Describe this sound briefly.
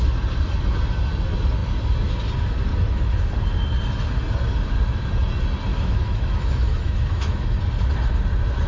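Freight cars of a manifest train, covered hoppers and tank cars, rolling past at close range: a loud, steady low rumble of steel wheels on rail.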